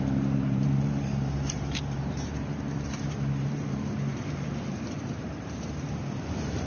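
City street traffic: a continuous wash of passing cars, with a steady engine hum from a nearby vehicle that fades out about halfway through.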